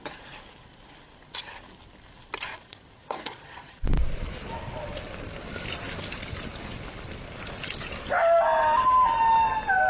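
Water poured from a steel vessel into a hot kadai of chicken gravy over a wood fire: a sudden loud splash about three and a half seconds in, then a low steady hiss from the pan. Near the end a dog gives a whining, wavering call.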